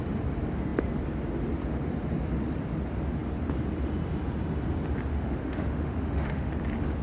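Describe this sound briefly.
Steady low rumble of ambient background noise, with a few faint scattered clicks.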